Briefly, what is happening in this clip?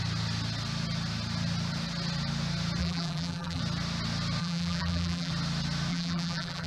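Steady low mechanical hum with an even hiss above it, unchanging throughout.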